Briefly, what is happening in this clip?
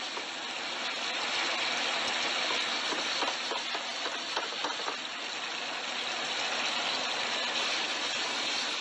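Three-cup chicken wing sauce boiling hard and sizzling in a stainless steel skillet over a high gas flame as it reduces to a glaze: a steady hiss with fine crackling.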